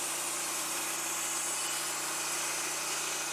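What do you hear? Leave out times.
Pascal Métal portable bandsaw mill running, its small gasoline engine driving the band blade through a log: a loud, steady engine drone under a high sawing hiss.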